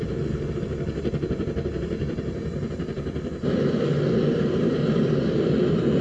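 Gas forge burner running with a steady rushing rumble while a steel tomahawk blank heats inside; it gets louder a little past halfway.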